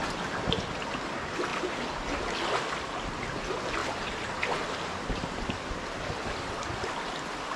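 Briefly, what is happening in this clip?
Mountain creek rushing over rocks, a steady rush of water with many small splashes and gurgles.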